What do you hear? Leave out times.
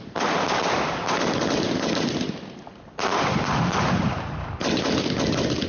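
Lesli 'Special Effects' category 2 compound firework cake firing: rapid volleys of small-calibre tube launches and shell bursts in quick succession.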